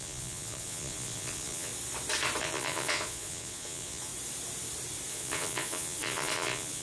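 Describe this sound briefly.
Metal clinking and rattling in irregular bursts as a hand tool works loose internal parts inside a 2014 Land Cruiser automatic transmission case.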